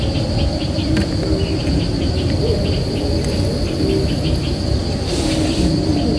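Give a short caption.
Insects chirping in rapid, even pulses over a continuous high buzz, with a couple of brief rustles.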